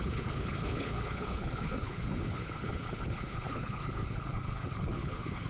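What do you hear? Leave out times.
Yamaha R15 V3 motorcycle running at a steady speed while being ridden, its engine holding an even note under a constant rush of noise.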